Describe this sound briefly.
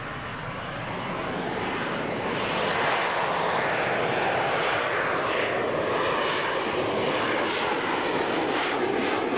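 Harrier GR9A jump jet's Rolls-Royce Pegasus engine in a low display pass.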